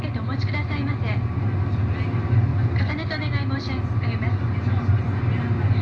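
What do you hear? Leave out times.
Interior running noise of a 200 series Tohoku Shinkansen car at speed: a steady, loud low rumble, with indistinct speech over it.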